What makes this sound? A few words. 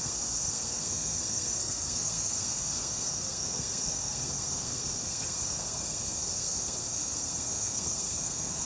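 insects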